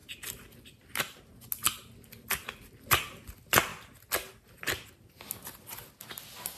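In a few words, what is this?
slime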